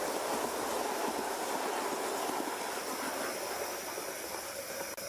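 A Gauge 1 model train's coaches rolling past on garden-railway track, the wheels running on the rails, the sound gradually fading toward the end as the train moves away.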